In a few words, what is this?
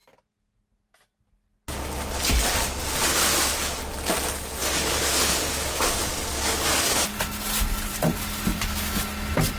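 plastic bag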